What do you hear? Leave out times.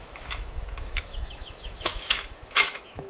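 Canvas rustling and metal tent pegs clinking against each other as they are handled from a stuff sack.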